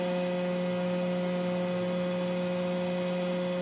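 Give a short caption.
Steady electrical hum on a few fixed pitches.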